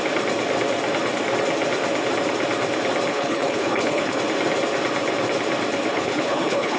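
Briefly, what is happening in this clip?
5 inch gauge GWR 14XX model steam locomotive running free on roller stands.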